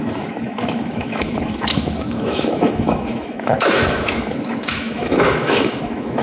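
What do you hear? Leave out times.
Close-up eating sounds of someone eating fish curry: irregular wet mouth smacks and chewing.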